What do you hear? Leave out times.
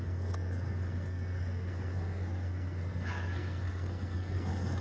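A vehicle engine idling steadily, a low hum throughout.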